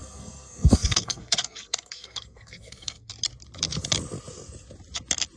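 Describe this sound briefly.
Dog nosing and sniffing at a cardboard toilet-roll tube held right at the microphone. It makes a jumble of irregular clicks, rattles and scuffs.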